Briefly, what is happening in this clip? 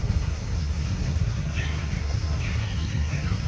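Outdoor background noise.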